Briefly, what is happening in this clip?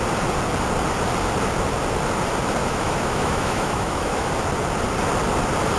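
Missouri River floodwater pouring through all 14 open spillway gates of Gavins Point Dam and crashing into churning whitewater below, a record flood release: a loud, steady rushing roar.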